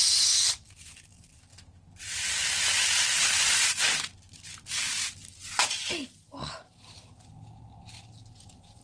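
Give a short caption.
Balloons snipped open with scissors.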